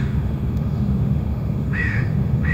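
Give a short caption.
A bird calling repeatedly.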